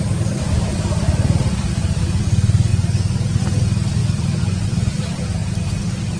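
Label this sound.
engine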